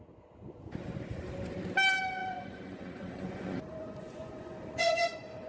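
Train horns sounding the Rp1 attention signal twice. First comes a single blast about two seconds in, over the rumble of a passing train. Then, about five seconds in, a shorter blast from a PKP Intercity ED161 Dart electric multiple unit sounds over a steady electric whine.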